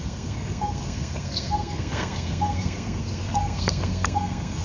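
Outdoor ambience with birds calling: a short, low single note repeated about once a second, with scattered high chirps and faint clicks over a steady low background rumble.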